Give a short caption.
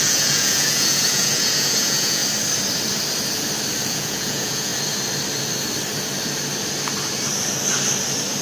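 Night Lions Tech N227 toy quadcopter in flight: the high-pitched whine of its four small electric motors and propellers, its pitch wavering up and down with the throttle.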